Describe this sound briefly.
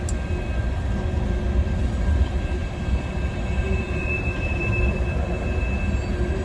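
Empty covered hopper cars of a long freight train rolling steadily past: a continuous rumble of wheels on rail, with a few brief, faint high squeals now and then.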